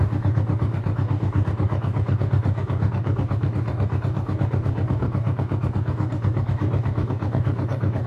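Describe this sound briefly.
Canal narrowboat's engine chugging steadily under way, heard on board, as a fast, even run of low beats.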